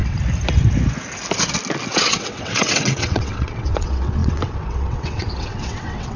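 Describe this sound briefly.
Big-wheeled kick scooter rolling over skatepark concrete: a low rolling rumble with scattered clicks and rattles as the wheels and deck cross the rough surface.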